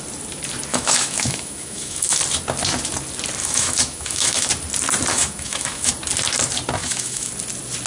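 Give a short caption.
Fishbowl slime, clear glue slime packed with small plastic fishbowl beads, being stretched, squeezed and kneaded by hand, giving irregular crunching and crackling.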